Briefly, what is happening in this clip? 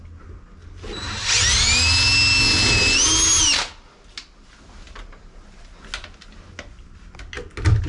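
Power drill driving screws in two runs.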